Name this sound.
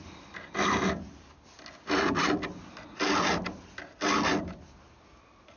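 file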